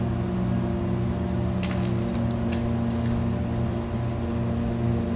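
A steady low drone of several held tones, with a few light clicks and rattles about one and a half to two and a half seconds in, as kittens bat at a feather wand toy and a small ball.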